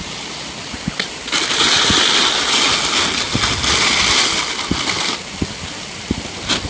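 Rustling of cut leafy branches and dry ground litter as they are handled and shifted over the trap, lasting about four seconds, with a sharp click shortly before it and another near the end.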